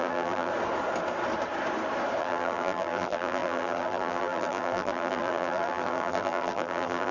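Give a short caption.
O-gauge model train of MTH autorack cars rolling past close by on its track: a steady rumble of wheels on rail, with scattered sharp clicks as the wheels cross track joints.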